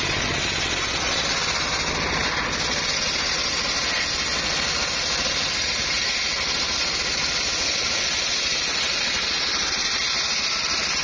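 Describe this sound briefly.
Circular sawmill blade ripping a teak plank lengthwise, driven by a stationary single-cylinder diesel engine that runs steadily and loudly under the cutting load.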